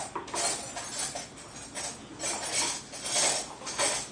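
Cutlery scraping and clinking against a plate in a run of irregular strokes, about eight over the few seconds.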